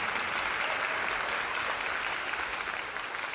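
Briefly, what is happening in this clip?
Audience applauding a rock band after a set, many hands clapping together.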